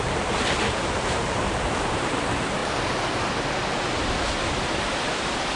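Steady rush of falling water from a waterfall, an even hiss with no breaks.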